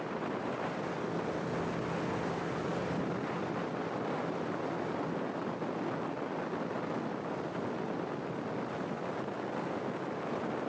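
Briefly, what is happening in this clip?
Steady rush of wind and water from a moving boat on open water, with a boat engine's low hum faintly underneath.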